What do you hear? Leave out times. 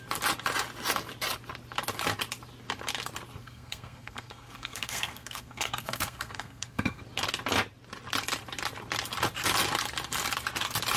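Clear plastic bags holding plastic model-kit runners crinkling and rustling as they are handled and opened, in irregular bursts with sharp clicks and taps scattered through. A single sharp click late on is the loudest sound.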